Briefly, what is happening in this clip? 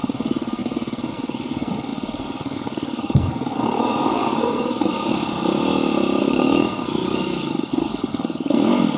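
Husqvarna dirt bike's engine running under way, revving up and down.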